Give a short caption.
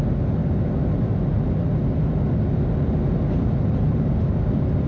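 Loud, steady airliner cabin noise at cruise: the even low rumble of jet engines and rushing airflow, with no separate thunder or other events standing out.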